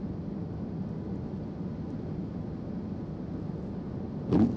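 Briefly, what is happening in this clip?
Steady road and tyre noise heard inside a car driving on a rain-wet highway.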